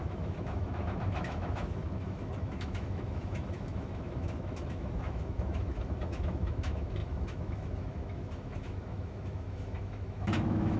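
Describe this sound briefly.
Scattered light clicks and taps of a rubber valve cover gasket and metal valve cover being handled and fitted, over a steady low hum.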